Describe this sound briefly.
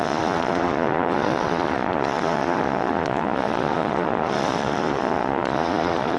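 Steady rushing noise of the South Platte River's flowing water.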